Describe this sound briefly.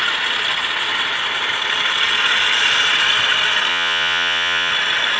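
LokSound decoder in a LifeLike E8 model locomotive playing a dual EMD 567 diesel sound file through the model's speaker, the engines revving up as the throttle is opened.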